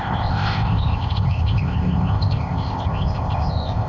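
Several wild birds chirping, with many short, quick calls throughout, over a steady low background rumble.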